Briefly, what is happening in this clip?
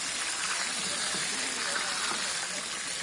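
A quick run of metallic clicks.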